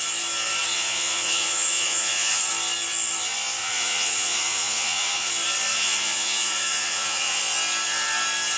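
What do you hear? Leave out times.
Jobsite table saw ripping a long board lengthwise: the motor's steady whine under the noise of the blade cutting through wood.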